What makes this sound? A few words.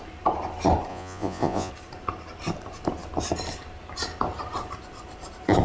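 stylus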